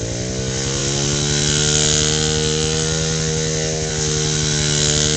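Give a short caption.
Mini dirt bike's small single-cylinder engine revving hard and held at high revs as the bike spins donuts in the dirt.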